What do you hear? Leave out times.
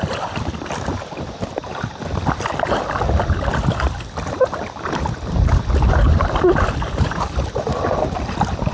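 Paddle strokes splashing and water lapping against an inflatable tandem kayak.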